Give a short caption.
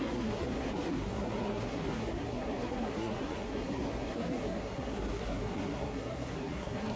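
Cabin noise inside a JR 381 series electric train running at speed: a steady low rumble of wheels on rail, with faint knocks now and then.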